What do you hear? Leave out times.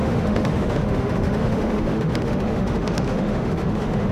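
Starship Super Heavy booster's 33 Raptor engines firing during ascent: a steady, dense low rumble with crackle.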